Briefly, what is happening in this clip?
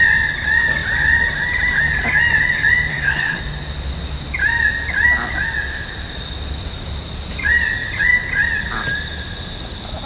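A dense chorus of many birds calling over one another.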